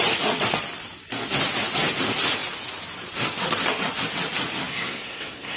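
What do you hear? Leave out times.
Leafy cut branches rustling and crackling as they are handled and cut up with hand pruning shears and a pruning saw.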